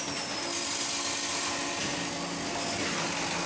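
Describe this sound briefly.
Automatic double-mold grinding-wheel making machine running: a steady mechanical hum with short metal clatter from the molds and parts.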